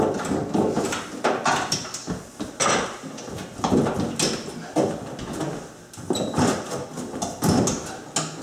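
Irregular metal clunks, rattles and scrapes as the last mounting bolt of an over-the-range microwave is worked loose with a hand tool while the unit is held up.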